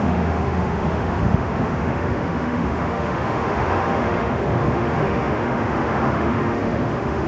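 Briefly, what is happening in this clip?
Steady outdoor background of wind and distant traffic.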